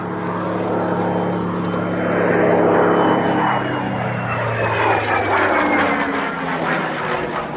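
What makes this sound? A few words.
aircraft engine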